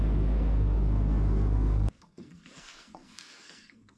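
Boat's outboard motor running at a steady speed, loud, then cutting off abruptly about two seconds in; after that only faint background sound remains.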